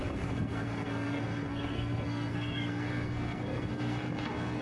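Steady drone of a vehicle's engine and tyres at constant cruising speed, with a low, unchanging hum and road noise.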